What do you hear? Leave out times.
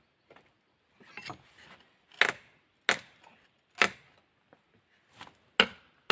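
Sharp knocks of a hatchet striking the head of a multifunction shovel, driving it under a nail head in a log post. There are a few light knocks early.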